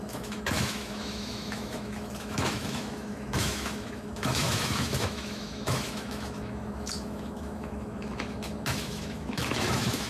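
Dried pretzels dropped one at a time into a paper bag, each landing with a light papery knock, about one a second.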